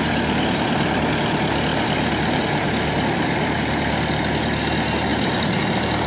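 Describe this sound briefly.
Diesel engine of a Kubota DC60 combine harvester running steadily, with no change in speed.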